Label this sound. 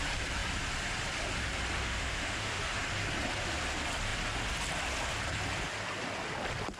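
water slide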